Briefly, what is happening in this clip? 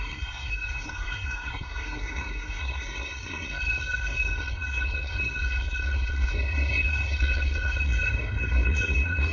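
An approaching Amtrak passenger train.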